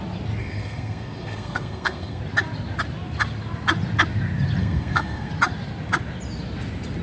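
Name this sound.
chicken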